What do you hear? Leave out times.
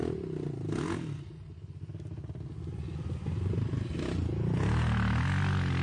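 Sport quad (ATV) engines revving, pitch rising and falling as the throttle is worked in soft sand.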